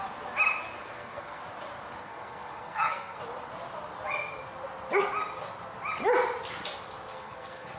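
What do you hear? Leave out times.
Small dog barking in short, high-pitched yips, about seven spaced barks.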